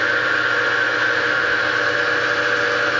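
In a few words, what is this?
lathe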